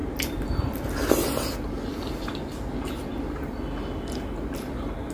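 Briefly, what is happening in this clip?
Close-miked eating: a person chewing mouthfuls of rice and egg curry, with frequent short wet mouth clicks, and fingers squishing and mixing rice on a steel plate.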